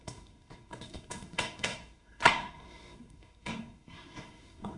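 Irregular light clicks and taps of hands handling wire and small tools on a plywood workbench board, about a dozen in all, the loudest about two and a half seconds in.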